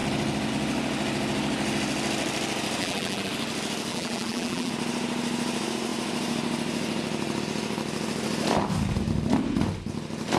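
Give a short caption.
KTM Super Duke's V-twin idling steadily through a Leo Vince slip-on exhaust with its baffle inserts fitted.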